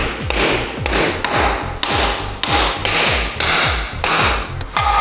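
Hand hammer striking the steel of a Tatra truck axle, a steady run of sharp blows about two a second.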